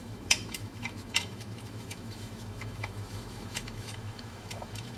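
Scattered small metallic clicks and taps of a screw and small parts being handled and fitted at the cable housing on an automatic transmission case, the two sharpest about half a second and one and a half seconds in, over a steady low hum.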